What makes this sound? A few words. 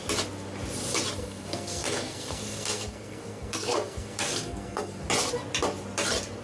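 spatula and pan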